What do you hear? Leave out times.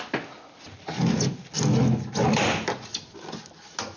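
20 mm PVC conduit being handled, bent over a bending spring and pushed up against a wall.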